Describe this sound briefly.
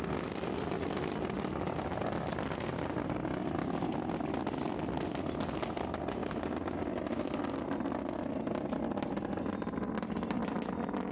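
Atlas V rocket's RD-180 engine heard in flight from a distance.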